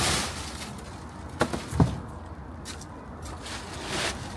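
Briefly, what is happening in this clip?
Dry fallen leaves rustling as a leaf grabber's plastic jaws scoop them off paving slabs and tip them into a bin bag. There are a few sharp knocks from the jaws and handle against the slabs and the bin.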